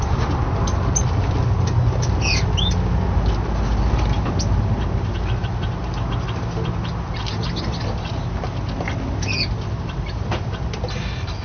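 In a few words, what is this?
finches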